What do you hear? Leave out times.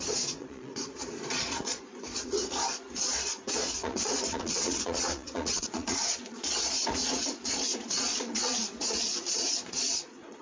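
Long steel spatula scraping and stirring thick besan-and-ghee batter in an iron kadhai: a rapid, uneven run of rasping scrapes against the pan, with a few short pauses.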